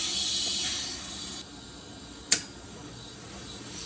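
Water hissing out through an opened brass drain valve on the well tank, easing off after about a second and a half. About two and a half seconds in comes a single sharp click as the pressure switch snaps closed and the submersible well pump kicks on, leaving a faint low hum.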